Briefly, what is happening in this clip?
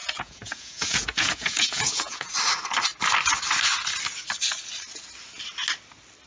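A sheet of wrapping paper handled and folded in half by hand: crisp rustling and crinkling of the paper in two long busy stretches, with sparse quieter paper sounds between them.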